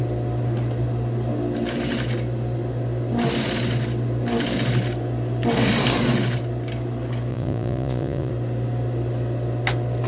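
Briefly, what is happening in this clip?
Industrial sewing machine stitching fabric in several short runs, over a steady motor hum.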